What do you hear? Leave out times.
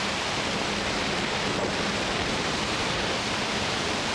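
Loud, steady, static-like hiss, even across high and low pitches, with a faint low hum underneath.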